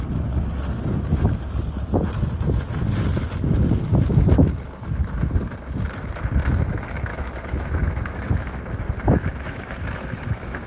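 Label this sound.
wind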